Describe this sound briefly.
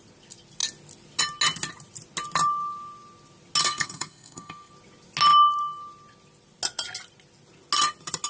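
Irregular clinks and knocks against a tall drinking glass as lemon pieces and ice cubes are put into a whisky drink and stirred, many knocks leaving a brief ringing tone from the glass.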